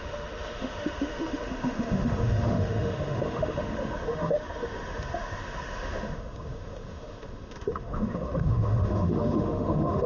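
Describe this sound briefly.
Underwater sound from a scuba dive.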